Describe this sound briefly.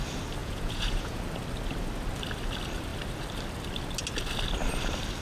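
Water splashing as a hooked bream thrashes and is scooped up in a landing net.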